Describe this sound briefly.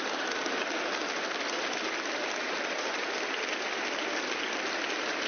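A large audience applauding: dense, steady clapping that holds at an even level throughout.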